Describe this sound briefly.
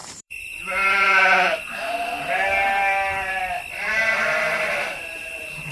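A lamb bleating over and over, about five long wavering bleats in a row.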